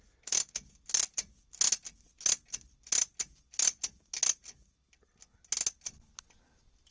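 Wrench working a long bolt on a Facel-Vega front spring seat, giving a sharp metallic click about every two-thirds of a second, then a few sparser clicks near the end. The bolt is being tightened to draw the spring seat up and compress the coil spring into the A-arm.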